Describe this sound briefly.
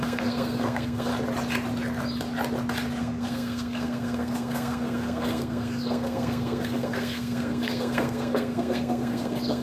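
Wooden spoon stirring and scraping a wet flour-and-egg bread dough in a plastic bowl, with many irregular scrapes and knocks against the bowl. A steady low hum runs underneath.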